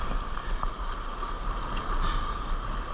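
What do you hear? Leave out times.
Whitewater rushing and splashing around the nose of a surfboard being paddled out through broken waves, heard close up with wind and water buffeting the board-mounted camera's microphone.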